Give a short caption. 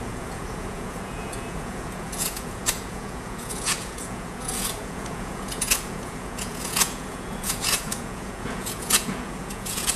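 A hand vegetable peeler scraping strips of skin off a raw green mango in short, irregular strokes.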